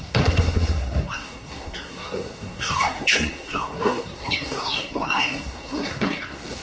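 A group of otters chirping, many short high calls that rise and fall in pitch, coming thick and fast. A heavy low thump near the start is the loudest sound.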